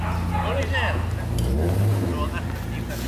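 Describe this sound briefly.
A steady low engine hum runs throughout, with indistinct voices talking over it.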